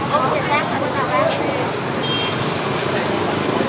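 Steady roadside traffic noise with faint background voices of people talking, mostly in the first second and a half.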